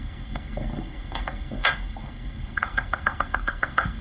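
Light clicks and taps of makeup products and containers being handled on a desk, ending in a quick run of small ticks, about eight a second.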